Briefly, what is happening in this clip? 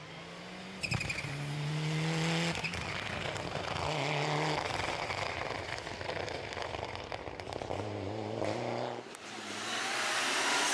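Mitsubishi Lancer Evo IX Group A rally car's turbocharged four-cylinder at full throttle, its revs climbing and dropping back many times as it shifts up through the gears.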